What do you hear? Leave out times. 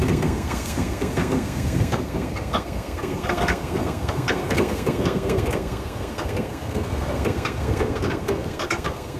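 A vehicle jolting along a rough dirt track: a steady low rumble with constant irregular rattles and knocks.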